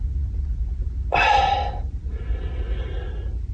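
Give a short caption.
A man breathing close to the microphone.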